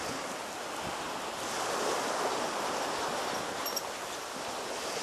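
Sea surf breaking and washing up a sandy beach: a steady rush of waves that swells slightly a couple of seconds in.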